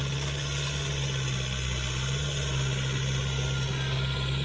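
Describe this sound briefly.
Komatsu PC45MR mini excavator's diesel engine running steadily up close as the machine works to get out of the mud it sank into.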